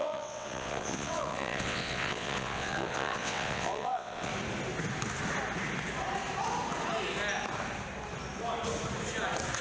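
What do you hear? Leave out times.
Basketball dribbling and bouncing on a hardwood gym floor during a game, with players and spectators talking.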